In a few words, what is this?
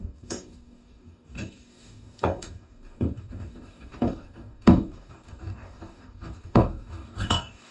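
screwdriver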